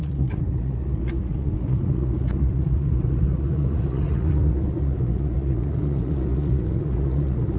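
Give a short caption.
Car interior noise while driving: the engine and tyres make a steady low rumble heard from inside the cabin.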